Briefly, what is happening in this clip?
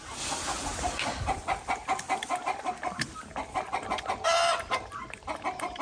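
Domestic hens clucking, with short calls scattered throughout, among frequent small knocks and rustles.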